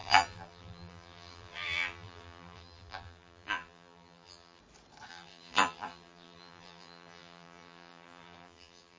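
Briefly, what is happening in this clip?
Knife chopping dandelion flowers on a wooden cutting board, with irregular sharp taps and soft handling sounds, and birds chirping in the background.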